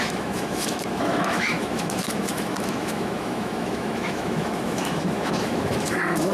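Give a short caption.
Pet dogs giving short, scattered vocal calls in the background, with light clicks from cards being handled.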